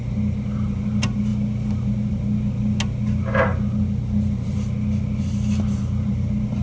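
Steady low hum, with two faint sharp clicks about one and two and a half seconds in and a brief higher-pitched blip just after the second.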